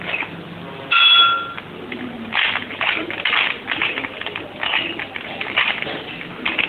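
A 3x3 Rubik's cube being twisted by hand: plastic layers clicking and rattling in quick, irregular turns. About a second in, a short high tone sounds for about half a second, louder than the clicking.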